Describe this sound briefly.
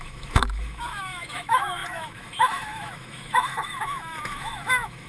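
Wheels of a barrel-bodied gravity kart rolling down an asphalt road, a steady rushing noise with wind on the microphone.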